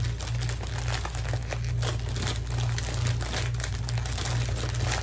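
A clear plastic bag and the small plastic packets of diamond-painting drills inside it crinkling and rustling as hands dig through them, with a continuous irregular crackle. A low steady hum sits underneath.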